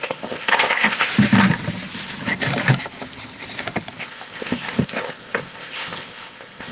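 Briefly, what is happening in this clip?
Thin PVC pipe and a plastic 90-degree elbow being handled and pushed together over a plastic bucket: irregular clicks, knocks and rubbing of hard plastic.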